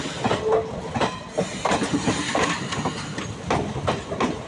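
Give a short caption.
Passenger train coaches rolling past close by, their wheels clicking over the rail joints in a continuous clickety-clack over a running rumble.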